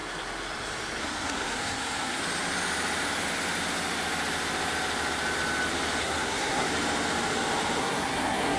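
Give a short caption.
Class 150 Sprinter diesel multiple unit pulling away from the platform, its diesel engines building as it accelerates past.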